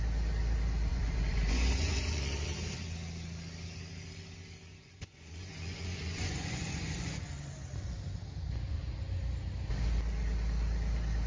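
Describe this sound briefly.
Tractor engine running, revving up and easing back down several times.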